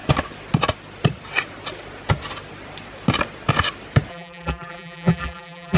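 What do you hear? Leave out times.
Wooden pole jabbed repeatedly down into a hole in dry, stony soil.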